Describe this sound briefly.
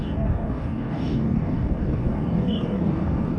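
Steady low rumbling background noise.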